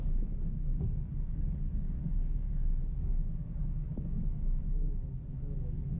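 Hummer H2's V8 engine running at low speed while the truck crawls over a rocky dirt trail, a steady low rumble.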